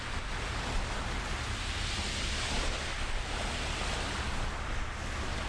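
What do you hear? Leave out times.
Wind buffeting the microphone with a heavy, uneven low rumble, over a rushing hiss of wind and water that swells and fades.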